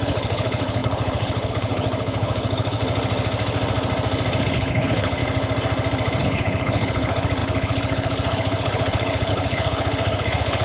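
A small engine idling steadily, with an even rapid pulse.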